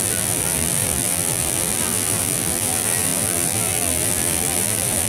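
Water rushing steadily across a flooded road crossing, a constant wash of noise.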